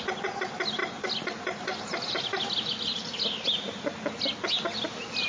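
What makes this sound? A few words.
chicken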